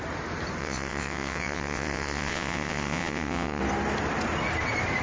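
Street traffic noise with a car driving close past, its engine sound swelling and fading about halfway through.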